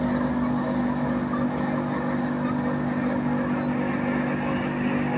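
Cotton candy machine running, its spinning head and motor giving a steady hum over a constant whirring hiss.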